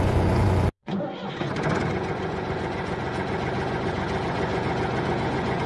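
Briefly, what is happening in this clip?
A tractor engine running steadily at idle.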